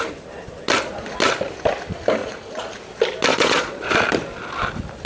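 Paintball markers firing: about a dozen sharp pops, some single and some in quick bursts of two or three.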